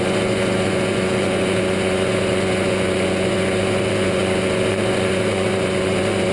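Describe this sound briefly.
Powered parachute's engine running steadily at constant power in flight, heard close up from the pilot's seat: a loud, even drone with no change in pitch.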